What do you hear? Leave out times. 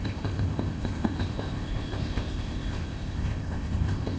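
Freight cars (gondolas and covered hoppers) rolling past: a steady low rumble of steel wheels on the rails, with clickety-clack over the rail joints and a sharp knock now and then.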